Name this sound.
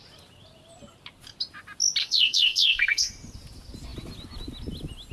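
songbird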